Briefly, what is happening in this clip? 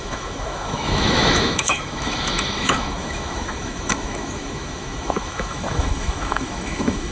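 Sharp clicks and clacks of a G36 rifle with an underslung 40 mm grenade launcher being handled.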